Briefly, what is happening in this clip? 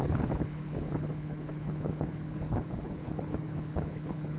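Correct Craft ski boat's inboard engine holding a steady drone while towing a wakeboarder, under the constant rush of the wake and spray.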